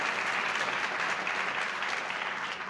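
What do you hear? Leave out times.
Audience applauding.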